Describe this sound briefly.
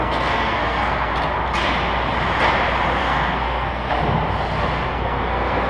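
Steady hiss and hum of an indoor ice hockey rink, with a few faint distant clacks from play at the far end.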